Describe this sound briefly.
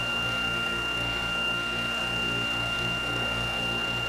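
Electric motor and generator test rig running.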